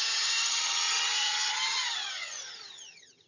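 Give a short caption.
WEN electric hand planer running with a high whine as it planes a birdseye maple board, its pitch dipping briefly now and then.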